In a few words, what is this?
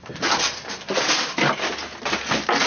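footsteps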